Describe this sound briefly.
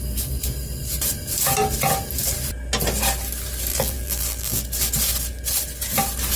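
Dry roasted laver (gim) sheets being handled, torn and crumpled, with scattered crinkles and crackles.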